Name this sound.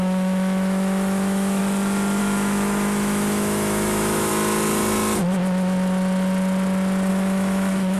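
race car engine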